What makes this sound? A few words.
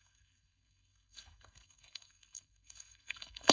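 slime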